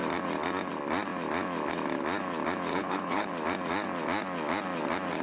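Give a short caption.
Two-stroke brush cutter engine with an expansion chamber exhaust. It runs steadily.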